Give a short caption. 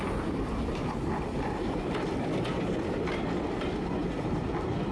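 Passenger coaches of a steam-hauled train rolling past close by, a steady rumble with the wheels clicking over the rail joints.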